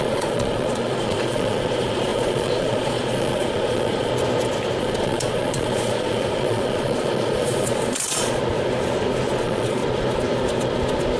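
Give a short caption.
Sharp metallic clinks of steel parts being handled on a workbench as a small electric motor with a steel shaft coupling is fitted onto a gear reducer's shaft.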